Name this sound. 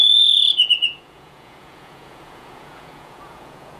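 blue rock thrush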